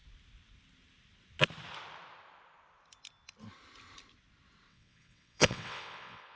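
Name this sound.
revolver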